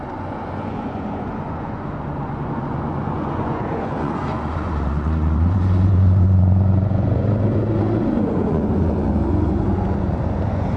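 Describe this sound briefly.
Road traffic passing.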